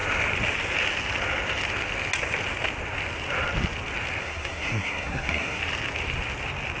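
Steady rumble of a bicycle rolling along a woodland trail, with wind buffeting the microphone and one sharp click about two seconds in.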